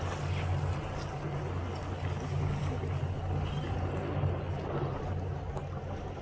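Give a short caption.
Charter fishing boat's engine running steadily with a low hum, over a wash of wind and water.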